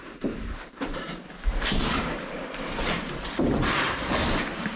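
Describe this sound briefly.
Irregular scuffing and knocking of people moving through a doorway: footsteps and the handling of a door.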